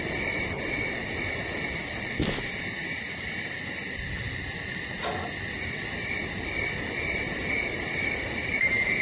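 A steady, high-pitched chirring drone that pulses slightly, with a single sharp click about two seconds in.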